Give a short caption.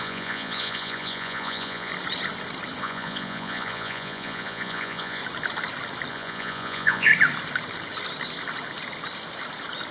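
Outdoor ambience.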